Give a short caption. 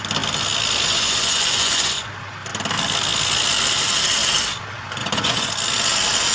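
Wood lathe with a hand chisel cutting grooves into a spinning wooden cylinder.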